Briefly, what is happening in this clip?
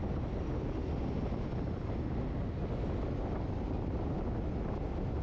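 Motorcycle cruising steadily, with wind rushing over the microphone and the engine and tyre noise running beneath it.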